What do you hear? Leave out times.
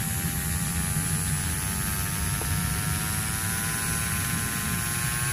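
Electric nail drill (e-file) handpiece motor running faintly, its whine rising slowly and steadily in pitch as the speed is turned up from the lowest setting.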